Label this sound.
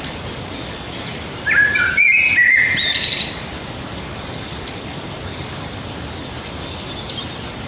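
goose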